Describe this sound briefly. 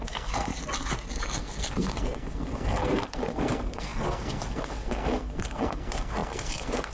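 Frozen shaved ice being bitten and chewed close to a clip-on microphone: a rapid, continuous run of sharp, crackling crunches.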